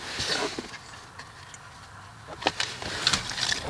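Handling noise from pressing an aluminium pedal cover with a rubber back onto a car's gas pedal: a rustle about half a second in, then a few sharp light clicks near the end, over a low steady background rumble.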